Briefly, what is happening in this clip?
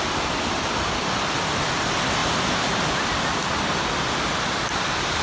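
Steady, even rush of ocean surf on a beach.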